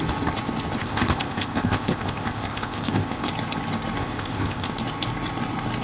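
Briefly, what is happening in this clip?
Oats and water heating in a steel pan on an induction cooktop: a steady hum with irregular small ticks and pops as the mixture comes up to a simmer.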